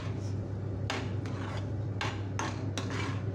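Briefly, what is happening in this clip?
A perforated metal spoon scraping and clinking against a metal pan as thick semolina halwa is stirred, with many short sharp clicks over a steady low hum.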